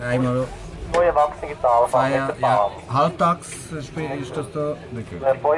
Seilbahn Wasserfallen nach Waldenburg, Einstieg laufend